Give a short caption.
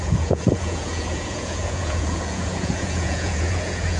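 Diesel multiple unit moving slowly along the platform.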